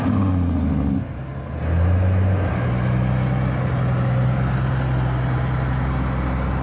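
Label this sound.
truck horn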